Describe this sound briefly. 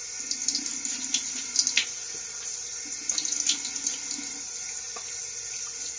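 Bathroom sink tap running steadily into the basin, with a few small splashes.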